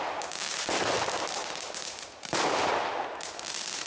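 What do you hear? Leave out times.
Consumer firework batteries (cakes) firing a long string of shots, each a sharp bang that trails off.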